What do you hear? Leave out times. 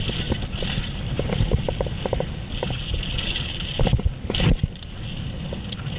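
Mountain bike descending a dirt flow trail: a steady rumble of tyres and frame rattle, with several sharp knocks as the bike lands off small jumps and bumps.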